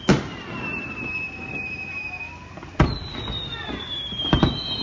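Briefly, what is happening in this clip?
Aerial fireworks: sharp bangs of shells bursting, about a dozen of them at uneven intervals, some in quick pairs.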